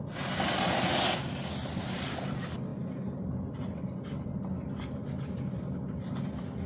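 Hands handling objects: a rustling, scraping rub for about two and a half seconds near the start, then a few faint handling clicks over a steady low hum.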